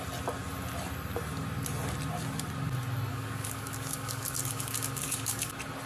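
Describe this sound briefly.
Minced meat and mushrooms sizzling in a frying pan.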